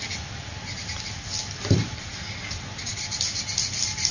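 An Ohuhu art marker's tip faintly stroking and rubbing across paper as a drawing is coloured in. A single soft thump about two seconds in.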